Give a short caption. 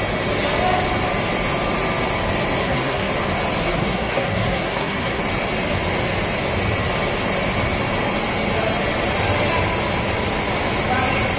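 PVC pipe extrusion line running: steady machine noise with several constant whining tones layered over it.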